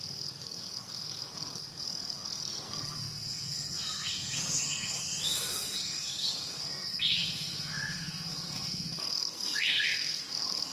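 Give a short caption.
Forest birds calling with short chirps and whistles.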